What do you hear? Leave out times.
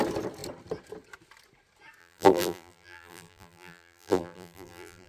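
Pieces of split firewood knocking against each other and against a woven bamboo basket as they are stacked into it.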